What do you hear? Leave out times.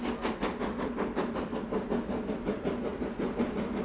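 Four-cylinder GWR Castle class steam locomotive 7029 Clun Castle working a train, with a rapid rhythmic beat and steam hiss that grow steadily louder as it approaches.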